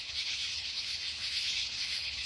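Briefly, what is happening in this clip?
A chorus of night insects chirping in a steady, fast pulsing rhythm.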